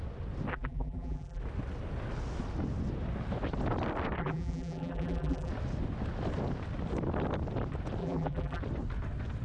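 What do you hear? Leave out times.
Wind buffeting the camera's microphone on a fast downhill mountain-bike run, with the tyres rolling over a dirt track and the bike clattering over bumps in many short knocks.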